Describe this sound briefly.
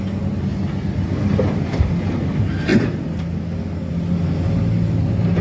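Heavy diesel engine drone of a Komatsu PC300 hydraulic excavator as it loads coal into a dump truck. The drone shifts in pitch a few times as the load changes. Scattered sharp knocks of coal lumps and the steel bucket sound over it.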